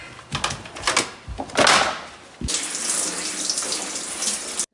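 A few loud rustles and thumps, the loudest about two seconds in, then a shower head spraying water in a steady hiss from about halfway, cut off abruptly near the end.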